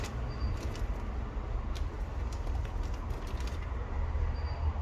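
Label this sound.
plastic packaging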